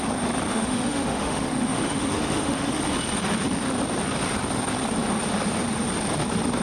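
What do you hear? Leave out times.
Boeing MH-139A Grey Wolf helicopter's twin turboshaft engines and main rotor running steadily as it goes from the runway into a low hover. A high, steady turbine whine sits over the rotor noise.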